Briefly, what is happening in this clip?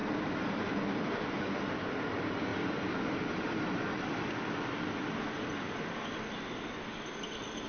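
Passenger train rolling slowly along the platform and coming to a stop.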